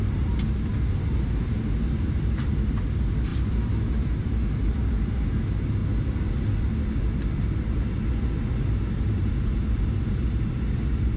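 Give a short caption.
Steady low rumble of engine and airflow noise inside the cabin of a Boeing 737-800.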